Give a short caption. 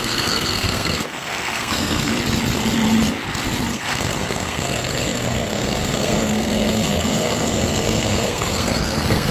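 Angle grinder with an abrasive disc grinding the steel of a rusty axe head: a steady grinding noise that dips briefly a few times as the disc eases off the metal.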